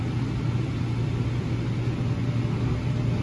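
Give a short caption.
A 2006 AnsaldoBreda P2550 light rail car running along its track, heard from inside the passenger cabin.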